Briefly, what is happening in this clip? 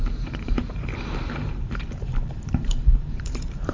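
Close-miked chewing and mouth sounds of a person eating spoonfuls of kabsa, chicken with rice, with many small wet clicks and smacks and a few louder bursts.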